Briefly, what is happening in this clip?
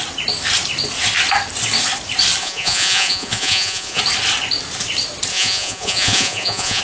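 A hand mixing raw chicken pieces with spices in a non-stick pot.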